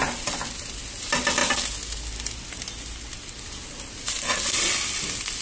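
A metal spoon scraping and scooping cooked grated radish in a non-stick pan, in short bursts about one and a half seconds in and again, longer, from about four seconds.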